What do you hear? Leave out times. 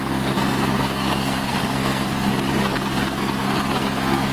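Airbus AS350 B3 helicopter's single turboshaft engine and main rotor running on the ground, a steady whine and thrum.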